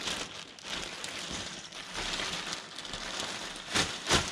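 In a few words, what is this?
plastic bag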